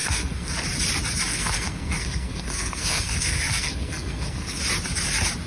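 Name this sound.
crochet hook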